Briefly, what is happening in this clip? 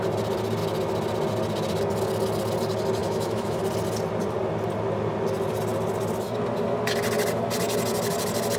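Sanding the paint off a tin toy cement mixer's sheet-metal parts.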